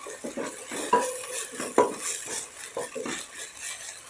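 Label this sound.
frying onion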